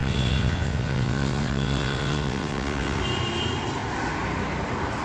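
City street traffic: cars, taxis and motorcycles passing in a steady low rumble, with three short high-pitched tones.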